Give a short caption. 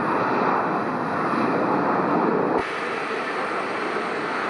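Jet airliner landing.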